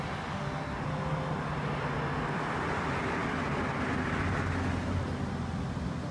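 A motor vehicle passing, its noise swelling to a peak about three and a half to four and a half seconds in and then fading, over a low steady hum.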